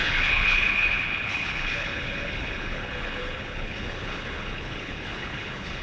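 Echoing sounds of an ice hockey game in a large indoor rink: a sudden burst of noise at the start, with a brief high tone in it, that fades over about two seconds into a steady hiss.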